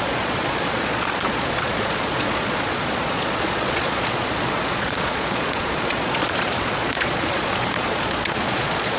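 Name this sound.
frying food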